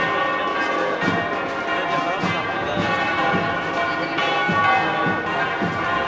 Soundscapes > Urban
San Isidro Catholic procession - Procesión de San Isidro
Ambiente de la procesión de San Isidro en Madrid el día 15 de mayo de 2025. Campanas de una iglesia, procesión en la que suenan varias bandas de tambores y metales correspondientes a los distintos pasos que componen la procesión. Personas que hablan y comentan, en su mayor parte ininteligibles. Ambiente festivo. Atmosphere of the San Isidro procession in Madrid on May 15, 2025. Church bells ringing, a procession featuring several bands of drums and brass instruments accompanying the different religious floats. People talking and commenting, mostly unintelligible. Festive ambiance.